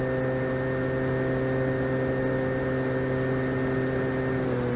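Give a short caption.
The RC plane's electric brushless motor and propeller running at a steady cruise throttle: a steady multi-tone hum.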